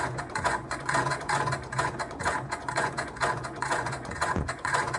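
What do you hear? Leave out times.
Treadle sewing machine stitching: a rapid, even clatter of the needle and works over a low steady hum.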